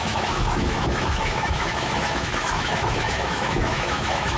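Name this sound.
water stream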